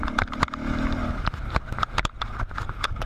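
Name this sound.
dirt bike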